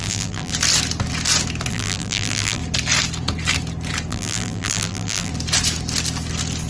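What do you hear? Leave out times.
Parchment paper crinkling and rustling in quick, irregular strokes as a small hand roller is pushed back and forth over dough beneath it, flattening the unleavened bread. A steady low hum runs underneath.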